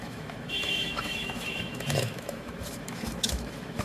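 Handling noise from multimeter test leads and a plastic multimeter case: scattered light clicks and rubbing. A brief high buzzing tone sounds for about a second, starting about a second in.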